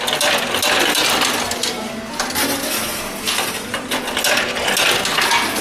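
Coin pusher arcade machine running, its pusher shelf sliding under a steady mechanical hum while coins clink and clatter against one another in an irregular string of sharp metallic clicks. The loudest clicks come about half a second and a second in, and again around four and a half and five seconds in.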